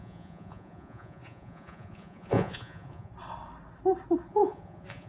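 A drinking glass set down on a table with one sharp knock, the loudest sound here, about two and a half seconds in. About a second later come three short hummed "mm" sounds from a woman with her lips closed.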